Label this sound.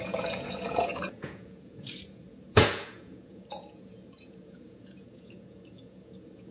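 liquid pouring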